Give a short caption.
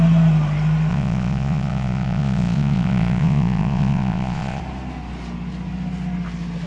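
Off-road 4x4's engine labouring as it pushes through river water and mud.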